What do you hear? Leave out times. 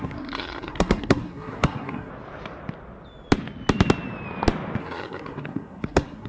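Consumer fireworks going off: a dense run of sharp bangs and crackles over a steady rushing hiss.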